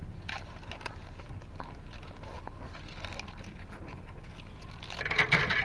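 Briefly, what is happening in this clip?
Handling of a woven bamboo basket being bound with wire.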